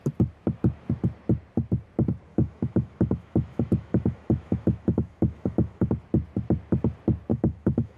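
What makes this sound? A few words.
pebble taps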